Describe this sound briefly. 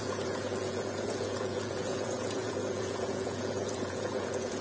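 Zanussi front-loading washing machine pausing between tumbles, drum still, giving a steady hum with water running through it.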